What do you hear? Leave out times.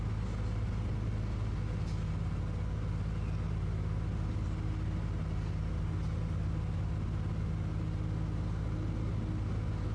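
Steady engine and drivetrain drone heard from inside a moving vehicle's cabin, likely an airport apron bus.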